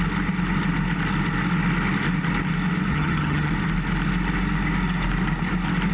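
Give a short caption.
Engine of a vehicle plowing snow, running steadily as it pushes snow with its blade.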